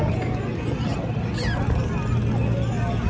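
Ambient chatter of people in an open public square: scattered voices talking and calling out, too distant for words to be made out, over a steady low rumble.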